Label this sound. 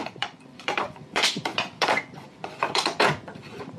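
knocking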